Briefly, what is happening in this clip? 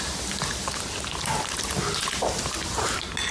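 Shih tzus licking and chewing soft food off a spoon, with faint irregular smacks and clicks, and the spoon now and then tapping or scraping the bowl.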